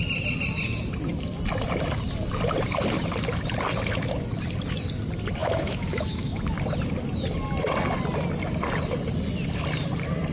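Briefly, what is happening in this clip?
Birds calling.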